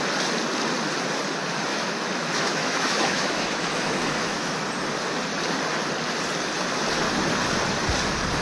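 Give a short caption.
Rushing whitewater of a rocky mountain creek rapid around a kayak, a steady hiss heard close to the water's surface.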